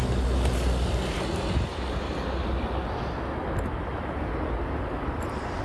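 Low engine rumble of a nearby motor vehicle with a steady hum, which drops away about one and a half seconds in, leaving a steady rushing noise.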